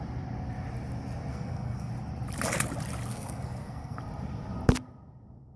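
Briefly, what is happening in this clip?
Steady low rumble throughout.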